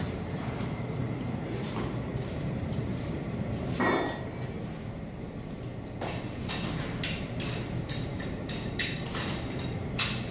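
Metal clinks and knocks over a steady low hum, with one louder ringing clang about three and a half seconds in and a quicker run of clicks and taps in the second half.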